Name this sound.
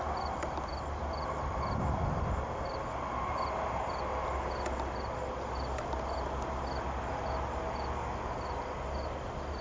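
insect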